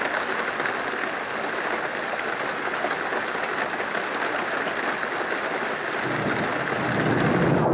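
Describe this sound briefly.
Steady rain falling.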